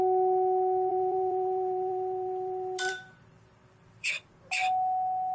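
Musser vibraphone bars struck with yarn mallets: two notes ring on and slowly fade, then are cut off with a click about two and a half seconds in. After a moment of silence come two soft strikes, the second leaving a single new note ringing.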